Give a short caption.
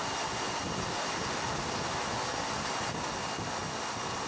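CNC vertical machining center milling a slot in a metal receiver under flood coolant: a steady machine noise with coolant spray hiss and a thin high whine.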